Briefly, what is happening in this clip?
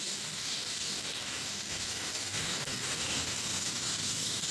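Street ambience on a rain-wet road.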